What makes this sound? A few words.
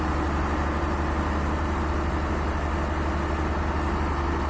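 tractor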